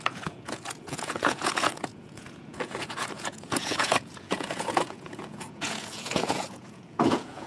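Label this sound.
foil wrapper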